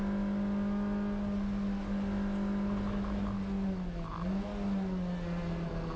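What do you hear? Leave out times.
Toyota MR2 race car's engine running hard, heard from inside the stripped cabin. It holds a nearly steady high note.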